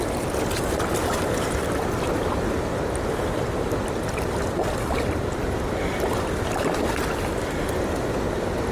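Steady rush of river water, with a few small splashes as a hooked large catfish is grabbed by hand at the water's edge.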